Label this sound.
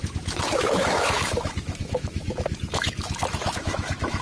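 engine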